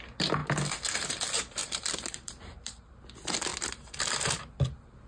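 Clear plastic bag of dice crinkling as it is handled, in a few irregular bursts, with a couple of sharp clicks, the last one near the end.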